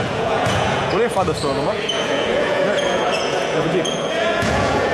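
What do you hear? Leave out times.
Indoor basketball court sound: voices echoing in a large hall, with short high squeaks of sneakers on the hardwood floor scattered through.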